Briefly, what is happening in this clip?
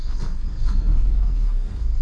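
Maruti Suzuki Ciaz heard from inside the cabin: a steady low engine and road rumble at crawling speed.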